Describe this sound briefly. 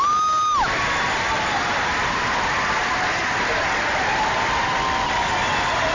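Theatre audience applauding steadily and loudly, with cheering voices throughout and four loud calls rising above the clapping.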